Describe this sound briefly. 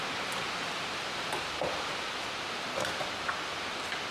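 Steady rain, heard as an even hiss.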